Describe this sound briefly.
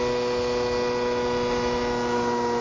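PowerPod paramotor's engine and small ducted fan running at low throttle. Its pitch wavers.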